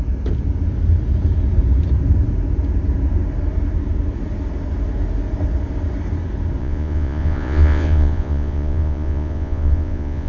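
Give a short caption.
Car driving at highway speed, heard from inside the cabin: a steady low rumble of road and tyre noise.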